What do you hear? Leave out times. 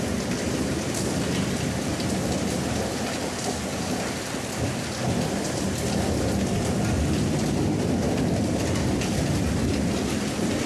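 Steady rain with three long rolls of thunder rumbling through it.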